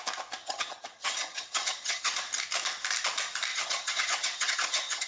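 Small metal tin of mints shaken as a shaker, the mints rattling against the tin in a fast, dense rattle that grows louder about a second in.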